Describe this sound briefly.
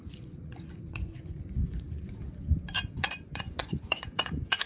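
A utensil clinking and scraping against a ceramic bowl and dishes clattering on a metal baking tray as chili paste is spooned out, a run of sharp clinks.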